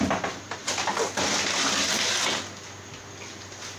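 A cardboard box holding a shrink-wrapped RC crawler being handled and shifted on a wooden desk. It opens with a sharp knock, then crackling clicks, then about a second of dense rustling and scraping that stops abruptly, leaving quiet.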